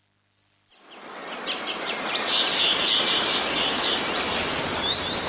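Silence, then faint outdoor birdsong fading in about one and a half seconds in: many short, high chirps and a few quick rising calls over a steady background hiss.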